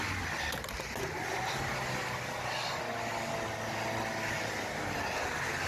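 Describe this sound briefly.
A motor vehicle's engine running close by over steady outdoor noise.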